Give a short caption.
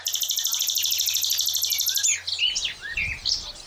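Small birds chirping with many short, quick high calls.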